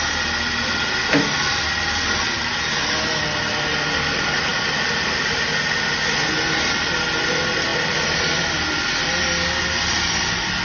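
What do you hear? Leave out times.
Wood lathe running steadily while a hand-held steel chisel cuts into a spinning wooden spindle, giving a continuous hiss of shavings coming off the wood.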